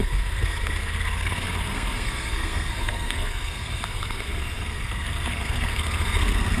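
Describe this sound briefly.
A motorcycle's engine running at riding speed under a steady rush of wind on the microphone, its pitch rising and falling several times as the throttle opens and closes.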